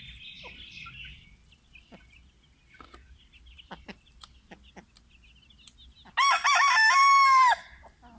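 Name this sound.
rooster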